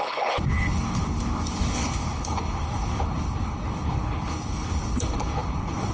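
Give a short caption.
Hands handling an e-bike frame and crank.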